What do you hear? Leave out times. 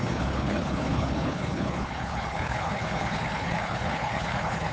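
Diesel engines of fire trucks running steadily.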